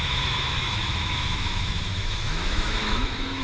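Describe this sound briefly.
Stand-up jet ski engine running at speed, its pitch rising and falling with the throttle, over rushing water and spray.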